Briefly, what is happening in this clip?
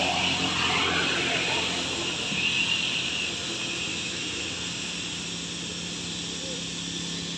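Steady high drone of insects in the forest, over a low steady hum.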